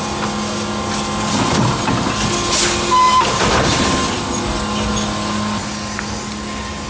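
Electric Mack LR New Way sidewinder garbage truck running with a steady hum, with clanks and knocks about halfway through, a short hiss of air and a brief beep.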